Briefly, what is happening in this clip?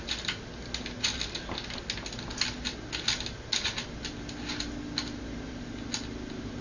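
Irregular light clicks and ticks of plastic and metal as the CO2 cap screw at the base of a Crosman C11 airsoft pistol's grip is turned by hand.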